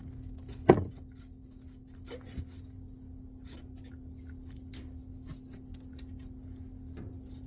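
A long plastic pipe being shifted and pressed against sheet-metal flashing and wooden joists overhead: a sharp knock about a second in, then scattered light scrapes and taps as it rubs along. A steady low hum runs underneath.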